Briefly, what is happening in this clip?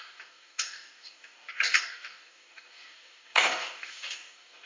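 Metal tools and small parts clinking and knocking against each other and the workbench as the exhaust manifold is taken off the engine. There are about eight separate clinks with short pauses between them.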